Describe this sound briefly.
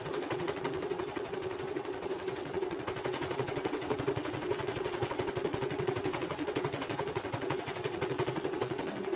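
CNY portable embroidery machine stitching a design: a steady, rapid clatter of the needle bar and hook, running without a break.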